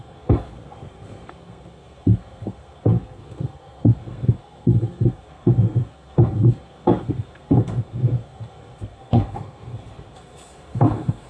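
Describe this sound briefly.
Dough being worked with a wooden rolling pin and hands on a counter.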